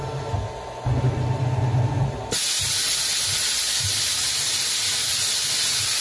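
A CNC mill's axis motors run with a low hum and a steady whine, then a compressed-air blast starts abruptly and hisses loudly and evenly for about four seconds before cutting off suddenly. The blast is the tool changer's timed air jet that cleans off the top of the rack's tool fingers.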